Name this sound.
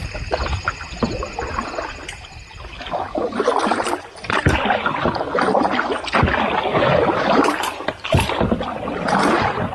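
canoe paddle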